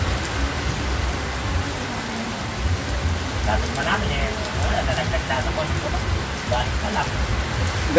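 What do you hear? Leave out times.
Steady rain falling on the loft roofs and yard, an even hiss throughout.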